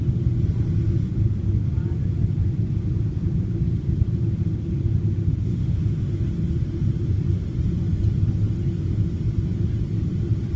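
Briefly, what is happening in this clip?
Airliner cabin noise on the final approach to landing: a steady low rumble of the engines and airflow, heard from a window seat inside the cabin.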